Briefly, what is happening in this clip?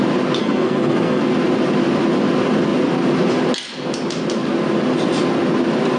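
Scattered sharp metallic clicks and clinks from a ratchet and socket being worked on the ATV's plastic fluid-level check plug, over a steady mechanical hum.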